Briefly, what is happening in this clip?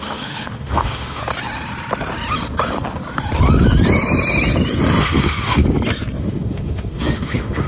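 Arrma Kraton 6S radio-controlled truck driving over loose gravel, its electric motor whining up and down in pitch with the throttle over the crunch and spray of its tyres in the stones.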